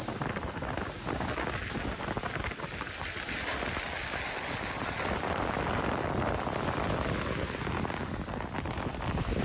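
Strong wind buffeting the microphone, with small wind-driven lake waves breaking and washing onto a gravel shore. The surf swells louder about halfway through and again near the end.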